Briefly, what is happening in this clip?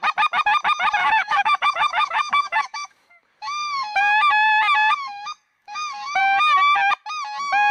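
Geese honking.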